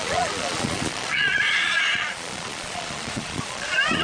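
A California sea lion gives one wavering, meow-like call about a second long, a little after the start, over a low, uneven rumble of waves on the rocks.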